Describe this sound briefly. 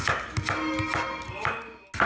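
Kitchen knife chopping carrots into thin strips on a plastic cutting board.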